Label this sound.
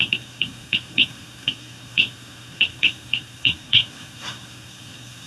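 stylus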